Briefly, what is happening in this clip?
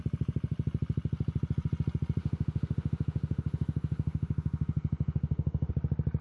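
Stretched 2022 Honda Ruckus's single-cylinder four-stroke engine idling steadily through an aftermarket exhaust.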